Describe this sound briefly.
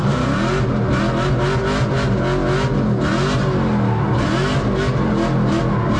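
LS V8-swapped Nissan 350Z drift car's engine revving up and down over and over through a drift, with tyres skidding, heard from inside the cabin.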